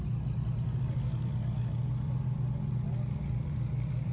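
Lamborghini Huracán's V10 engine running steadily at low revs, a loud, even low rumble, as the car creeps past.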